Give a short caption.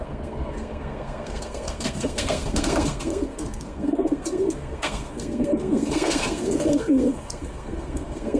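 Racing pigeons bathing in a shallow tub of water: repeated splashing and wing flapping, mixed with low pigeon coos.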